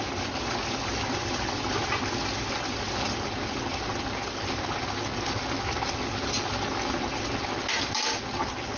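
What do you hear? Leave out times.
Metal spatula scraping and clinking against a stainless steel wok while seafood in a thick sauce cooks with a steady sizzle.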